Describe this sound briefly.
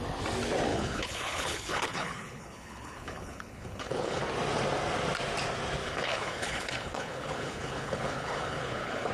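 Skateboard wheels rolling on smooth concrete, a steady grinding roar, broken several times by sharp clacks of the board striking the ground.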